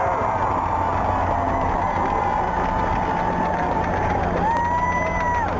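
Large crowd cheering, many voices shouting and whooping at once, with one held whoop near the end.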